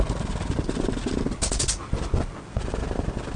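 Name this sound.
paper handling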